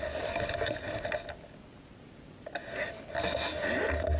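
Footsteps crunching and rustling through dry leaf litter and bracken, uneven, with a pause in the middle and heavier steps near the end.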